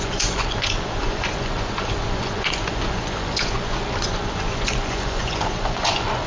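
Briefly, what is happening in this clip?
Close-up mouth sounds of chewing a sushi roll: wet smacks and sharp clicks scattered irregularly, over a steady low hum.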